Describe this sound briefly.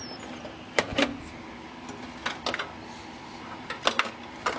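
Scattered clicks, knocks and light rattles of a sheet-metal hard-drive bracket and plastic cable connectors being handled inside a desktop computer case, over a steady hum.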